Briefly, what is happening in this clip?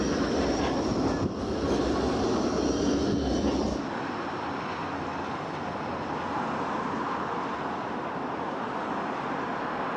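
Bombardier Flexity 2 trams running along street track, wheels rolling on the rails with a faint high whine.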